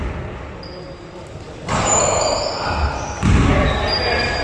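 Basketball game on an indoor court: the ball bouncing with dull thuds, at the start and again more strongly about three and a half seconds in, amid short high squeaks of sneakers and indistinct players' voices in a large hall.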